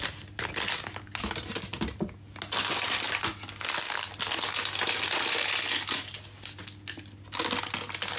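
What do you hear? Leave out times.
A plastic packet of white chocolate chips crinkling in loud, repeated bursts as it is squeezed and shaken to pour the chips into cake batter in a steel mixing bowl.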